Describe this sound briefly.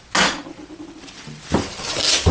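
Bubble wrap and packing tape being slit with a utility knife and pulled off: irregular crinkling and rustling of plastic, tape tearing, and sharp crackles with short quiet gaps between handlings.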